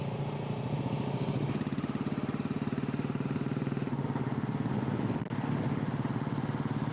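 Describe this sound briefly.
Royal Enfield Meteor 350's single-cylinder engine running steadily at cruising speed under a motorcycle ride, with heavy wind rush on the microphone.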